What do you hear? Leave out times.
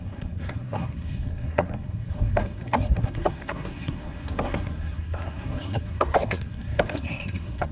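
Wet fishing net being hauled by hand over the side of a small boat: irregular splashes, drips and small knocks as the net comes up out of the water, over a steady low rumble of wind and water.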